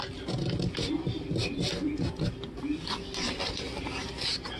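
Blue masking tape being pulled and wrapped tight around a ferro rod's handle: a run of irregular soft crinkles, rubs and small clicks.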